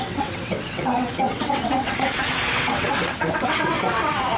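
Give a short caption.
Brahma chickens clucking: a steady run of short, repeated clucks.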